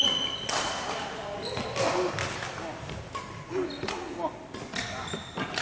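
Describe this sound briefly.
Badminton hall ambience with echo: indistinct voices, frequent sharp hits and short high squeaks scattered throughout, from play and shoes on the wooden court.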